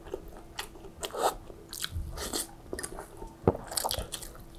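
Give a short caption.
Close-miked eating of moist, saucy instant fried noodles: slurping, chewing and wet mouth smacks in an irregular string, with the fork clicking against a glass baking dish.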